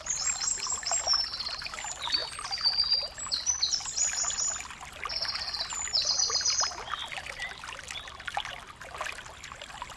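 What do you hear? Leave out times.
Birds singing and chirping in short, repeated phrases over a steady crackling hiss.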